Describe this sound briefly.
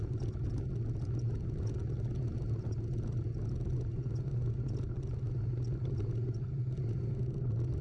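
Steady low rumble with scattered light clattering clicks, typical of a mountain bike ridden down a rough trail: wind on the microphone and the bike rattling.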